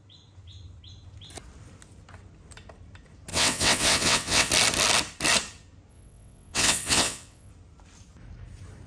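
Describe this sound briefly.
Power screwdriver driving screws into a chainsaw's housing parts in five short bursts of whirring and rapid clicking.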